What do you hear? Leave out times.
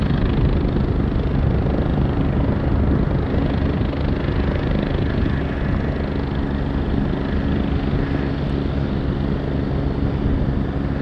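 Jet engines of a Boeing 787-8 (General Electric GEnx-1B) running at idle thrust as the airliner taxis and lines up on the runway: a steady low hum. Wind rumbles on the microphone.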